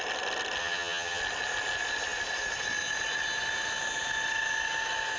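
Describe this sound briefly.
Small circular trim saw running steadily as it cuts across a wooden board, a steady high whine over the noise of the blade in the wood.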